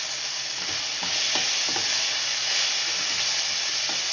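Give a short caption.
Eggplant and peppers sizzling in a hot wok.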